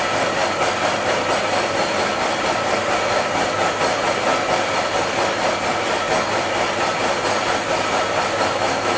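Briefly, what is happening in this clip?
Vertical knee-type milling machine running steadily as it face-mills the surface of a workpiece clamped in the vise. A loud, even cutting and motor noise carries a few constant high-pitched tones.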